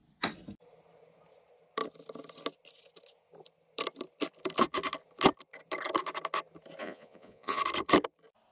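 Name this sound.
woodworking tools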